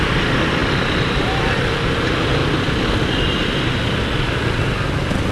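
Motor scooter riding through city traffic: a steady wash of engine and road noise.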